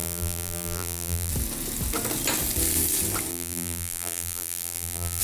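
Chopped onion, ginger and garlic sizzling in hot oil in a steel pan, stirred and scraped with a wooden spatula in short irregular strokes. The onion is being cooked only until soft, not browned.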